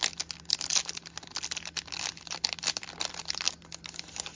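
Cellophane cigar sleeve crinkling as it is opened and pulled off a cigar: a dense run of rapid, sharp crackles.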